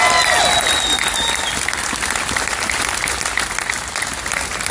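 Outdoor audience applauding, with a few cheers at the start; the clapping thins out to scattered claps.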